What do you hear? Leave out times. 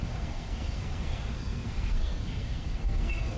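Birds calling with short, scattered chirps and whistles over a low steady rumble.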